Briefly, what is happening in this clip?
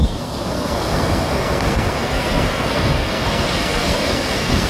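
Surf breaking and washing up a sandy beach in a steady rush.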